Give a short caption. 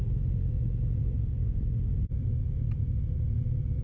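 Steady low rumble of wind buffeting the camera microphone and the Honda ST1300's V4 engine running while the motorcycle rides at road speed.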